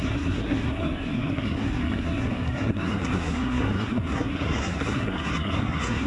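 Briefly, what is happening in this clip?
BMW G310 R's single-cylinder engine running steadily at highway cruising speed.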